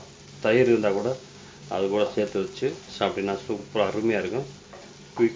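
Chopped flat beans sizzling as they stir-fry in a nonstick kadai, with a wooden spatula scraping and turning them in about four strokes, each louder than the steady sizzle between them.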